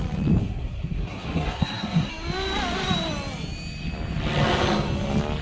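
Fly Wing FW450 V2 electric RC helicopter flying on a 3S LiPo, its motor and rotor giving a whine that wavers up and down in pitch as it manoeuvres. Wind rumbles on the microphone throughout.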